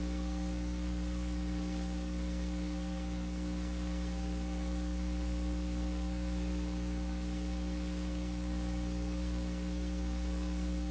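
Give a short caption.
Steady electrical mains hum with a faint hiss under it, the background of an old U-matic videotape soundtrack with no programme sound.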